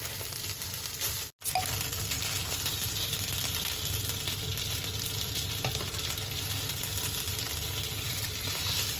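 Skin-on chicken thigh pieces frying in a little oil in a nonstick frying pan, a steady crackling sizzle. The sound cuts out for an instant about one and a half seconds in.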